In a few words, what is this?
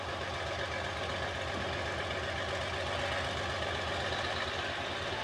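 diesel engine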